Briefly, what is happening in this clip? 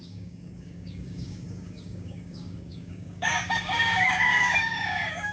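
Gamefowl roosters crowing.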